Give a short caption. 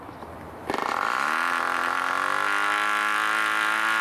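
D-C Tornado Twin 5cc boxer twin-cylinder glow engine being hand-flicked over.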